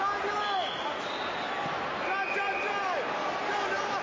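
Several voices shouting and calling out at once over the general din of a crowded gym, as coaches and spectators yell during a youth wrestling bout.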